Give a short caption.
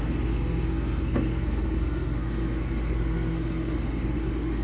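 Electric potter's wheel running with a steady hum as the wheel head spins, while wet clay is centered and worked by hand on it, giving soft wet rubbing sounds and occasional small clicks.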